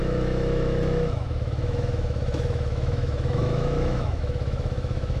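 Single-cylinder engine of a KTM 125 motorcycle idling just after starting. The revs shift a little about one and a half seconds in, dip slightly around four seconds in, then settle to a steady idle.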